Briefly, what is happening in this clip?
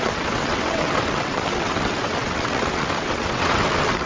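Steady rain falling, a dense, even spread of drop sounds that holds at one level throughout.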